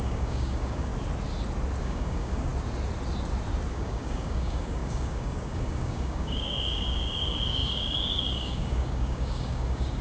Botanical Gardens, Madrid, closing time
World Listening Day, WLD